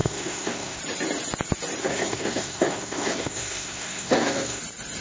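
Tomato, garlic and green chillies sizzling in hot oil in a metal pot, a steady hiss, with the scattered clicks and scrapes of a metal slotted spoon stirring against the pot.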